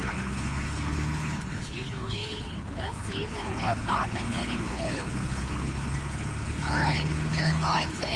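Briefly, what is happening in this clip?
Steady low rumble of a vehicle driving, heard inside the cab, with short vocal sounds that glide up and down in pitch over it at intervals.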